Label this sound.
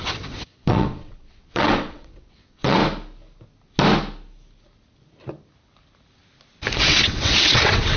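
sheet pan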